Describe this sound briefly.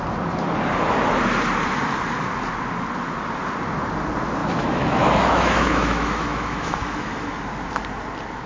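Cars passing by on a road one after another, each one's tyre and engine noise swelling in and fading away.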